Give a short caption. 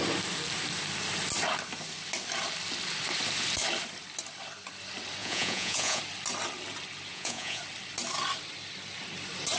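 Potato sticks and freshly added chopped tomatoes sizzling in hot oil in a metal wok, stirred with a metal spatula that clicks and scrapes against the pan.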